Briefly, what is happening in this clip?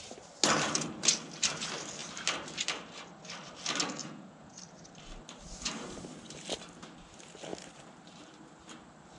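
Handling noise from measuring and marking a corrugated metal roofing panel with a tape measure and a long level: a run of light clicks and rattles.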